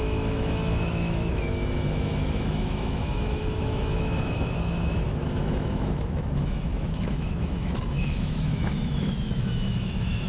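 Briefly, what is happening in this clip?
Holden Commodore VF's V8 engine running hard through its sequential gearbox, revving and changing pitch with gear changes.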